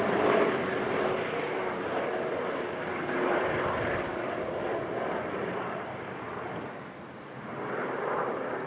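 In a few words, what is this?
helicopter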